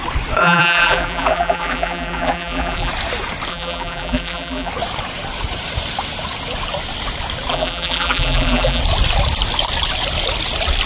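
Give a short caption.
Small, clear jungle stream flowing and trickling over rocks, a steady gentle burble.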